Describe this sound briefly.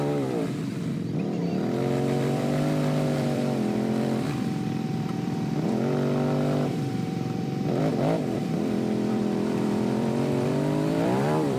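ATV engine revving up and down over and over.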